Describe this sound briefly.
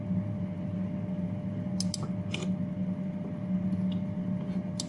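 A few sharp clicks at a computer, mostly in quick pairs.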